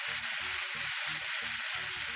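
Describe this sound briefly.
Chicken pieces searing skin side down in hot cooking oil in a skillet, sizzling steadily.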